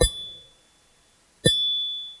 Sound effects > Objects / House appliances
Knife sound recording